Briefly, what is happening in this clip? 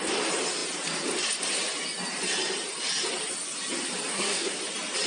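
Factory floor din of metal-working machinery.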